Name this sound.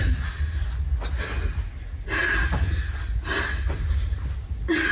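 breathing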